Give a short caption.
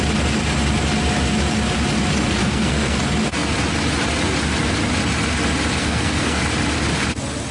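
Pellenc grape-processing machinery running: a roller sorting table and destemmer with a steady motor hum and the rattle of grapes moving over the rollers and dropping into the bin.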